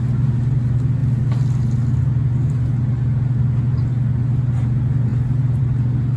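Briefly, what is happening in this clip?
A steady low hum, with faint crunches of crispy fried chicken being chewed.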